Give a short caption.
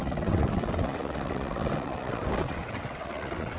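Single-engine AS350 Écureuil-type light helicopter lifting off: turbine whine and main rotor beating steadily at full power as it climbs off the ground.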